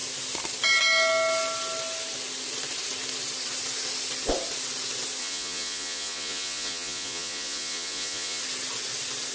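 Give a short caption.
Sausage slices frying in oil in a wok, a steady sizzling hiss.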